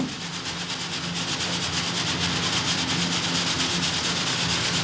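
Snow being shaken through a wooden-rimmed sieve onto a metal sample cylinder: a rapid, even rasping of snow grains against the mesh, growing louder about a second in.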